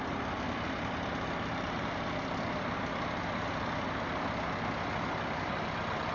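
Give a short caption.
Hyundai heavy dump truck diesel engines running steadily while one truck's hydraulic tipper bed lifts to dump its load.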